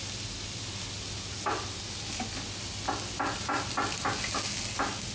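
Steak, kofta and sucuk sizzling on a charcoal grill, with a quick run of short taps and clicks a little past halfway.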